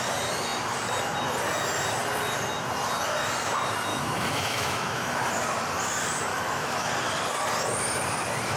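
Several modified-class electric RC off-road buggies racing at once: their motors whine up and down in pitch as they accelerate and brake, overlapping into a steady buzzing din that echoes in a large hall.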